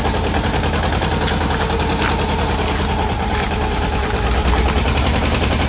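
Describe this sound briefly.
Mini tractor's diesel engine running under way with a rapid, even chugging while it pulls a loaded trolley.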